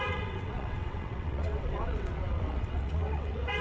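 Two short vehicle horn toots, one at the start and a louder one near the end, over a steady low traffic rumble.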